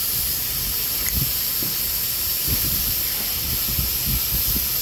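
Steady hiss of escaping steam, with a low, uneven rumbling underneath.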